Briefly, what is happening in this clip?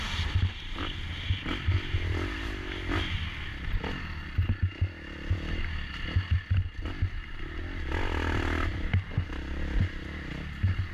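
Dirt bike engine running with the throttle opening and closing, its revs rising and falling, heard from an onboard camera. Frequent sharp knocks and rattles run through it as the bike goes over rough, rooty trail.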